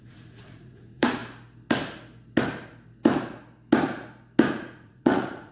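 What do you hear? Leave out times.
Large kitchen knife hacking through a portion of butchered goat.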